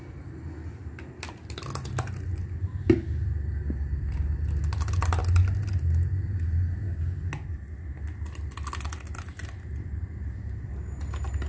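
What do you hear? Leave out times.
Light plastic clicks and taps as a blender jar and small plastic tubs knock together while blended tomato sauce is poured into the tubs. The clicks are scattered and uneven.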